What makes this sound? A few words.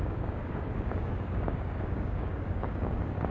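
film soundtrack noise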